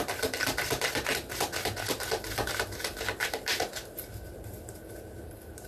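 Tarot cards being shuffled and handled by hand: a quick run of light clicks for about four seconds, then it stops.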